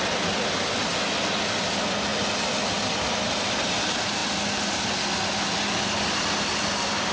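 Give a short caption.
A heavy diesel engine running steadily: a low hum under a broad rushing noise.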